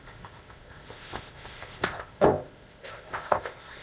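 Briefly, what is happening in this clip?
Hand-cleaning of engine bay plastics: a rag rubbing over the air box, with several light, sharp knocks of parts and a spray can being handled.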